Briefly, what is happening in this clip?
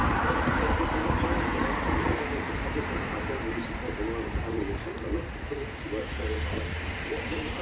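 Outdoor city background.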